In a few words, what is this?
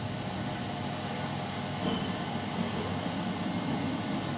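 elevator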